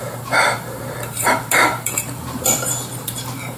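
A metal fork clinking and scraping against a dinner plate a few times as food is picked up: light, separate clicks.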